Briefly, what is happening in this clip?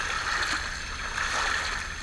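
Shallow water lapping and trickling over the rocks at the shoreline, with small splashes and faint clicks from hands working in the water.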